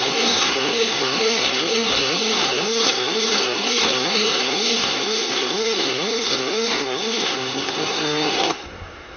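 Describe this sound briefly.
Pulsed MIG arc welding aluminium with AlMg wire, the superpulse switching between two energy levels: a hum that swings up and down in pitch over and over.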